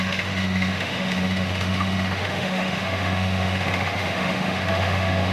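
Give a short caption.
Kubota DC-70 combine harvester running steadily, its diesel engine working under load as the machine cuts standing rice, the sound growing slowly louder as it comes closer.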